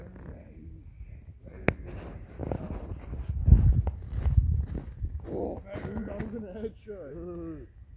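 A person hit by a snowball lets out drawn-out, animal-like growling cries in the middle and near the end. Low rumbles of handling or wind on the phone's microphone come around the middle and are the loudest thing.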